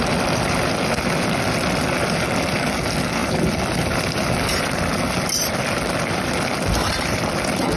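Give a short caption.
Pot of noodle soup simmering on a gas stove, a steady hiss, with a few clinks of a metal spoon against the pot.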